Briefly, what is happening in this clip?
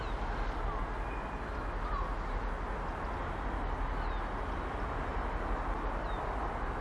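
Steady low rumble of a Class 70 diesel locomotive approaching slowly with a train of tank wagons, with small birds chirping faintly now and then.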